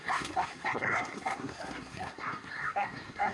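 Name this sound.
dog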